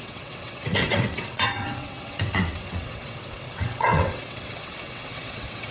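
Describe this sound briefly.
Chicken, capsicum and pea masala sizzling steadily in a pan.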